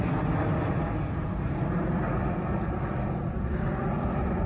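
Jet airliner's engines heard from the ground as it climbs away overhead after takeoff, a steady rumble slowly fading.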